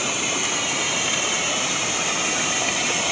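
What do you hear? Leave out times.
Small steam launch coming closer across the water.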